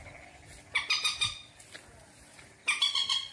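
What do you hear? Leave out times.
Common moorhen calling.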